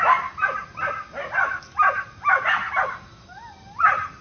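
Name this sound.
dog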